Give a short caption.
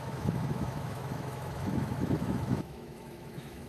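Car engine idling with a steady low hum.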